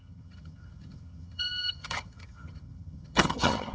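Shot timer giving its start beep, a short steady tone about one and a half seconds in, followed by two gunshots near the end as the shooter starts the timed course of fire.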